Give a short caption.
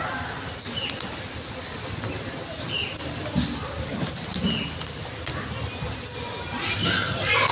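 Yard ambience.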